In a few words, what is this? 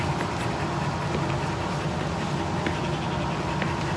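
footsteps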